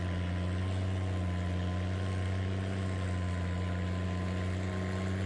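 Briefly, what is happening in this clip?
Antique farm tractor engine running at a steady, unchanging speed, with a deep, even pitch throughout.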